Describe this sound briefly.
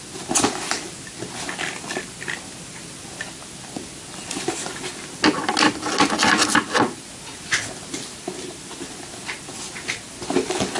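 A cardboard parcel being handled and cut open with scissors: scattered crackles, scrapes and snips.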